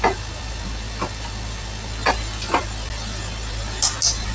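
About six faint, irregularly spaced clicks of computer controls, over a low steady hum.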